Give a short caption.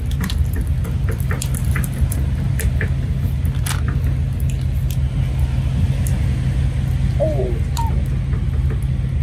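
Crinkling and tearing of a tea bag's wrapper.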